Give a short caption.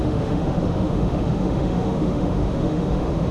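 Jet airliner cabin noise during the descent to landing: the engines and rushing air make a steady, even din, heaviest in the low range.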